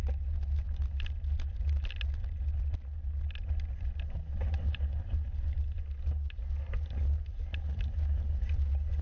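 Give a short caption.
Mountain bike riding over a packed-snow trail, heard through a bike-mounted camera: a loud steady low rumble of wind and vibration on the mount, with frequent clicks and rattles as the bike jolts over bumps.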